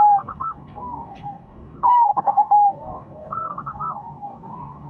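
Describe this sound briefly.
Zebra dove cooing.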